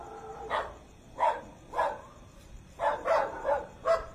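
Several dogs barking in short, irregular barks, coming faster in a cluster about three seconds in. The barking was set off by the rumble of the volcano's explosion.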